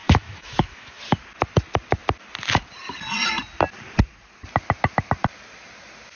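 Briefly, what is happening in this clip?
Knife chopping on a wooden cutting board.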